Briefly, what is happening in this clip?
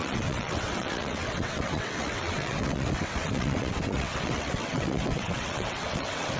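Surf breaking on a beach with wind buffeting the microphone.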